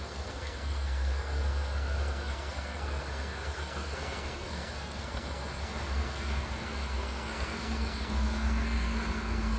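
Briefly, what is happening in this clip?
Off-road vehicle driving on a rough dirt track: its engine runs under load with a heavy low rumble, the engine note rising and falling.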